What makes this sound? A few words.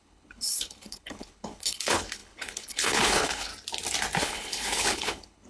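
paper handling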